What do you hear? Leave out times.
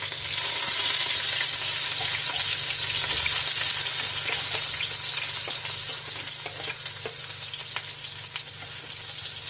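Sliced garlic, ginger, chili and onion sizzling in hot oil in a stainless steel wok, stirred with a wooden spatula that scrapes and taps against the steel.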